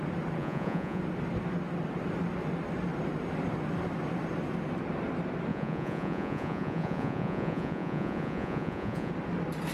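Steady machine drone: a low hum under an even rushing noise, with no change in level.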